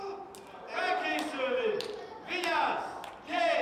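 Young children's voices calling out, rising and falling in pitch, with a few sharp knocks in between.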